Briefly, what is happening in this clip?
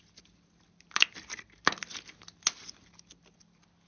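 Hands working glossy slime and a plastic clay case.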